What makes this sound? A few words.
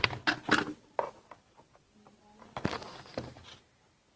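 toys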